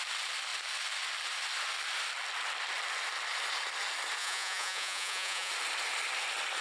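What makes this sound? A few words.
frying pan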